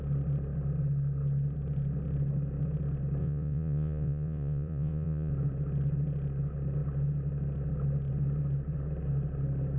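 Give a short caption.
Outboard motor running steadily at low speed.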